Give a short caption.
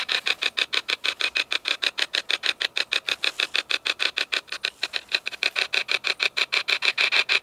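Hack Shack spirit box (a modified radio) sweeping through stations: a fast, even chop of radio static with no words coming through.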